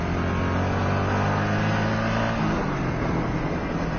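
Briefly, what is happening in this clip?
Motorcycle engine heard from the rider's seat: running quietly.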